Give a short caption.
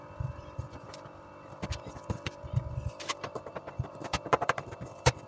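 Irregular light clicks and taps, with a few dull thumps, from a spoon and hands filling and pinching dough pies on a wooden table, over a faint steady hum.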